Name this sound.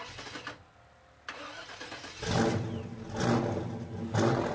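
truck engine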